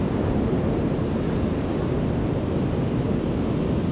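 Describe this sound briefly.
Ocean surf washing steadily against the shore, with wind buffeting the microphone.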